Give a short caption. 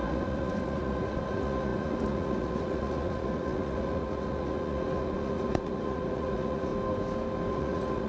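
The cruise ferry Silja Symphony's engines droning as she slowly pulls away: a constant, even hum with several steady tones.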